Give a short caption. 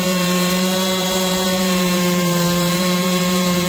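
Holzfforma G660 two-stroke chainsaw (an MS660 clone) held at full throttle on a chainsaw mill, ripping steadily lengthwise through a log.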